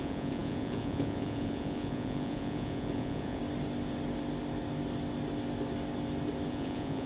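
Steady low room hum with a few even tones, and faint scratches of a marker writing on a whiteboard.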